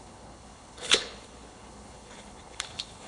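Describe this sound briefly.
Knife pressing down through a baked fudgy brownie, its thin crisp top crust cracking in sharp crackles and clicks.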